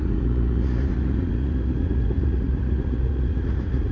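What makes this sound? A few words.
motorcycle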